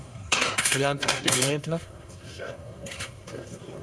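A perforated metal skimmer scraping and clinking against a large metal cooking pot while parboiled rice is scooped and dropped for biryani. The scrapes come in short strokes, and there is a second brief scrape about three seconds in.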